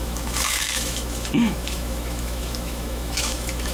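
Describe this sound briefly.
Crunchy bites into butter-toasted bread and chewing, as short crisp crunches.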